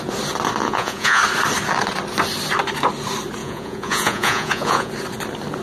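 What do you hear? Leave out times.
Paper rustling and crackling as a picture-book page is turned by hand, in two bursts.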